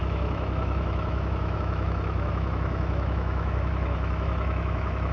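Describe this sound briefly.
Diesel engine of a wooden abra water taxi running steadily under way, a low even hum.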